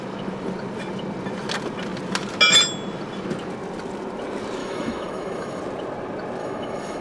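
Steel spanners and wrenches clinking together in a fabric tool bag as it is handled: a few light knocks, then one brighter ringing clink about two and a half seconds in, over a steady low hum.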